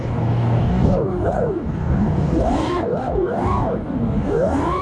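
Brushless motors and props of a 6S five-inch FPV freestyle quadcopter, heard through its onboard camera. About the first second is a low steady hum. From then on the motor whine swoops up and down in pitch in quick repeated arcs as the throttle is punched and chopped.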